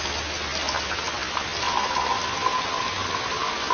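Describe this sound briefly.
Water pouring in a thin stream into a jute-wrapped plastic bottle pot of potting mix, over a steady hiss.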